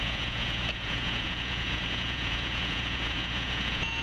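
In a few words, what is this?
fire engine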